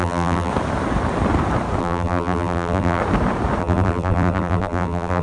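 Loud wind rumbling and buffeting against a phone's microphone held out of the window of a moving taxi.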